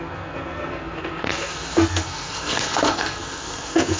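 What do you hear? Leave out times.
Cauliflower bajji deep-frying in hot oil in a steel kadai, sizzling.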